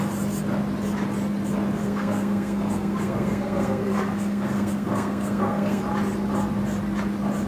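Handwriting: a pen scratching in many short, irregular strokes, over a steady low hum.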